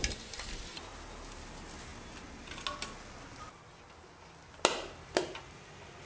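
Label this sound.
paint can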